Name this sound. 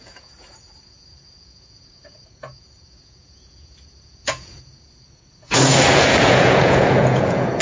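rifle shot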